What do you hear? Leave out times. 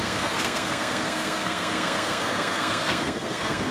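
Engine of a large piling drill rig running steadily.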